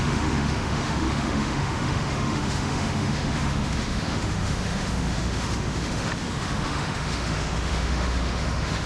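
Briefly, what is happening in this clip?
Steady rain and water noise with wind rumbling on the microphone.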